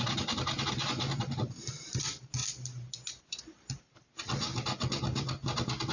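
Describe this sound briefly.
A metal edge scraping the latex coating off a lottery scratch-off ticket in quick, rapid strokes.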